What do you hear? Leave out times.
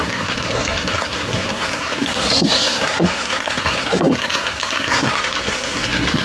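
Wood fire crackling steadily on an open hearth.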